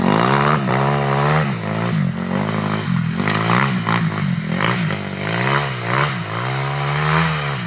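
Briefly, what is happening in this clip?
Kawasaki KX250F's single-cylinder four-stroke engine, breathing through an FMF Megabomb header and RCT 4.1 exhaust, revved hard again and again, its pitch climbing and dropping as the throttle opens and shuts.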